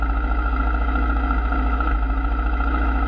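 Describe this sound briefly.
Sport ATV engine idling steadily.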